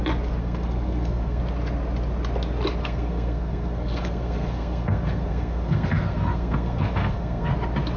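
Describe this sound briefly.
Light clicks, creaks and rubbing as a rubber wiring grommet is squeezed, twisted and worked out of a plastic gauge housing by hand, over a steady low hum.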